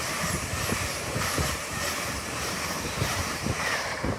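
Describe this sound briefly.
Great Western Railway Intercity Express Train running through a station at speed.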